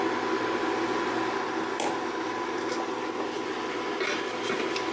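Tongs clacking against a frying pan about two seconds in, then a few metal-and-glass clinks as a lid with a fan handle is set down on the pan near the end. A steady fan hum with a faint steady tone runs underneath.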